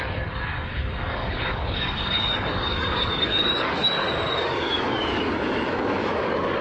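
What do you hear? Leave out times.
Lockheed F-16C fighter's jet engine on landing approach.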